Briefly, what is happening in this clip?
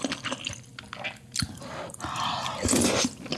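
Close-miked eating of spicy malatang: steady chewing with many wet mouth clicks and smacks.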